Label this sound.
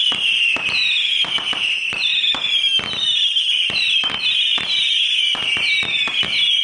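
firework cake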